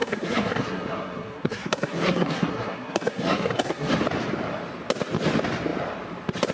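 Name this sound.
fireworks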